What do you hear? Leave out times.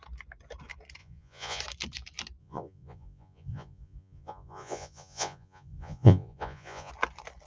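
Hands handling and opening a cardboard Topps Triple Threads card box: scraping and tapping cardboard, a few sharp knocks, and spells of crinkling and tearing from the silver foil-wrapped pack inside.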